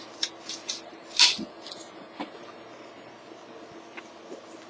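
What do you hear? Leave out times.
Scattered light clicks and taps of a paint brush against a small plastic tub as epoxy resin is stirred and the tub is handled.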